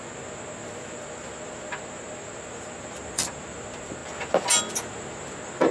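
A few sharp clicks and clinks of small metal parts and hand tools being handled while a part is fitted to a car's bumper; the loudest, a cluster of clinks about four and a half seconds in, includes one that rings briefly. A faint steady high-pitched whine sits underneath.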